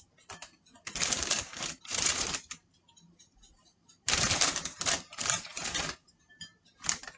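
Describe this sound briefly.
Crinkly plastic salad bag being handled and shaken as rocket leaves are tipped out of it, in four spells of loud crackling rustle with short quiet gaps between.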